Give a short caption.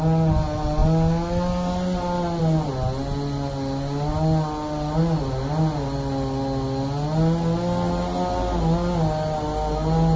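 Two-stroke chainsaw running at high revs, its pitch repeatedly sagging and recovering as it is worked through wood.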